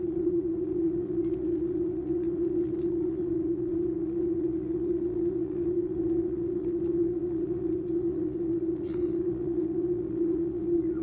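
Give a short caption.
Cabin noise of an Airbus A330-300 taxiing on its GE CF6-80E1 engines at idle: a loud, steady drone with one strong held tone over a rumble.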